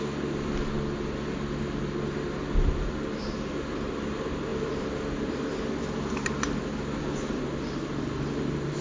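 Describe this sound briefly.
A steady low mechanical hum.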